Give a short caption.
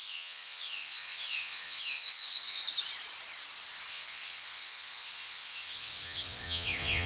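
Outdoor ambience.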